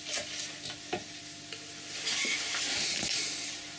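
A few faint, scattered knocks and clicks of things being handled on a workbench, the loudest about three seconds in.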